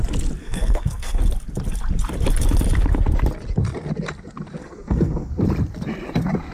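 Irregular knocks, clatter and splashes on a fishing kayak, with wind rumbling on the microphone underneath. The rumble and knocking stop abruptly near the end.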